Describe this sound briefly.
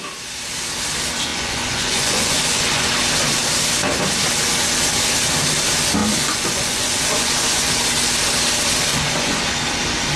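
Kettle hissing as the water heats toward the boil.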